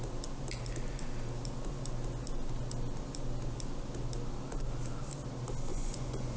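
Stylus tip tapping and stroking on a tablet's glass screen: irregular light clicks, several a second, over a steady low hum.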